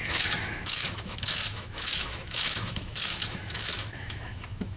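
Socket ratchet clicking in about seven short runs as it is swung back and forth, unscrewing the transmission drain plug on a Harley-Davidson Twin Cam touring bike. The clicking stops about four seconds in.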